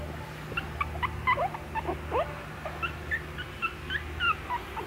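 Very young Cairn Terrier–Pekingese mix puppies squeaking and whimpering: many short, high chirps sliding up and down in pitch, coming thick and overlapping, with a low steady hum beneath.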